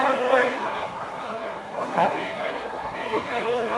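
Indistinct talk and chatter from several voices in a large hall, with no clear words.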